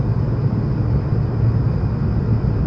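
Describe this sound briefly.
Steady ambient hum of building machinery and air handling, a low drone under an even rush of air.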